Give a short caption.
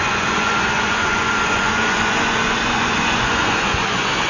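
Caterpillar 637K twin-engine wheel tractor-scraper working, its diesel engines giving a loud, steady drone with higher tones that drift gently up and down in pitch.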